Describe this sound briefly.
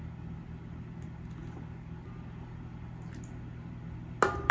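Kitchenware clinking and clattering.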